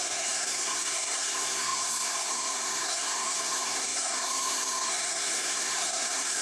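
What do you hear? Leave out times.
Red by Kiss double-layer pik blow dryer running steadily on its cold shot: a constant rush of air with a high, even motor whine.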